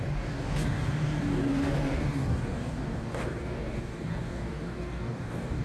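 Steady low rumble of urban outdoor background noise, like distant road traffic, with two short clicks, about half a second in and midway.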